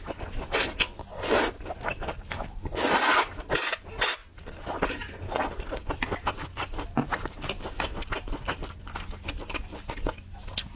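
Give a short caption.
Close-miked eating of a noodle soup. There are several loud slurps of noodles, with wet chewing and small mouth clicks between them.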